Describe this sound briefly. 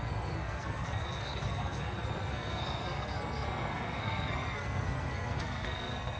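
Steady outdoor background noise: a continuous low rumble under a hiss, with a thin, high buzzing trill that comes and goes.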